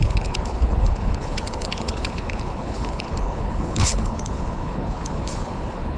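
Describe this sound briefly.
Steady wind rumble on the microphone, with scattered light clicks from a spinning rod and reel being handled.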